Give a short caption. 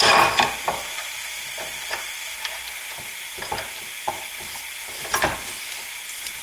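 Scattered metallic clicks, taps and scrapes of a copper ring terminal on heavy battery cable being handled and set into the steel jaws of a bench vise for crimping.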